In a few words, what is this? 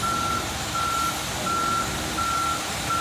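backup alarm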